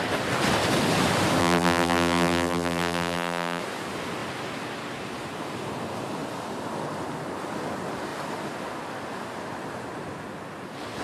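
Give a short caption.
Sea surf: waves breaking and washing against a sea wall, the rushing noise swelling and ebbing in slow surges. Three surges are loudest.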